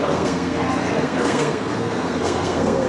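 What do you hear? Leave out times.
Steady low hum of the stationary Narita Express trains, with background voices of people around the platform and a few sharp clicks.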